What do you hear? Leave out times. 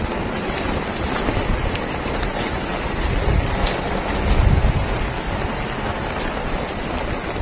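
Heavy rain falling steadily onto standing water and wet ground, an even hiss of drops. A few low rumbles come through under it.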